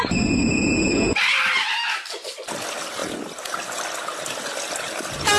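Water in a swimming pool: a steady noisy wash of water, then a sudden loud burst of splashing about five seconds in as water is thrown up. Before it, about a second and a half of steady high-pitched tones over a low rumble.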